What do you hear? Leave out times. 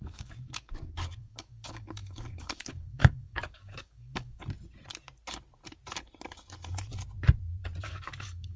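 2021 Panini Mosaic soccer trading cards being handled and shuffled through by hand: soft rustling and scattered light clicks and taps.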